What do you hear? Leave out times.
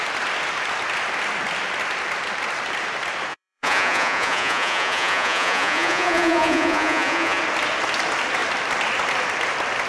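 Audience applauding steadily.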